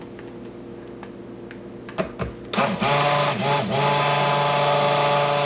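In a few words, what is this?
stick blender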